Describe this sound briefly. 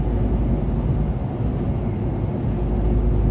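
Heavy truck cruising on a wet motorway, heard from inside the cab: a steady low drone from the diesel engine mixed with tyre and road noise.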